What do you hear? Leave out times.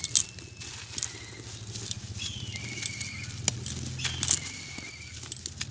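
Hands crushing and crumbling dry, dusty sand-cement clumps: a continuous gritty crackling and crunching with dust pouring, broken by a few sharper snaps as chunks break apart.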